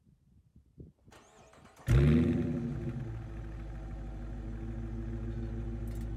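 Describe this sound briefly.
Stock exhaust of a Dodge Challenger R/T's 5.7-litre Hemi V8.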